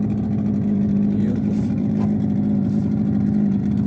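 Boat engine running steadily under way, a constant low hum at one pitch.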